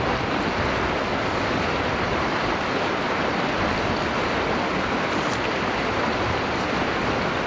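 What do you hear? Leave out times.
Rushing river water running loud and steady.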